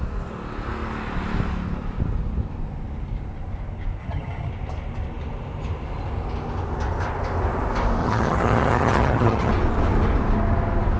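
Hero Honda Splendor Plus's single-cylinder four-stroke engine running, freshly rebuilt with new piston rings and a repaired crank. It runs evenly and gets louder as it is revved from about seven seconds in, easing off near the end. The mechanic judges its sound completely OK after the rebuild.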